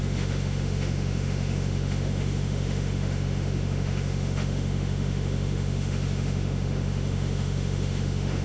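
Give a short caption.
Oxy-acetylene cutting torch hissing as it cuts through steel plate, with a few scattered crackles and spits, over the steady drone of an idling engine. The spitting and sputtering is the sign of a cut that is not running smooth because the steel is not hot enough.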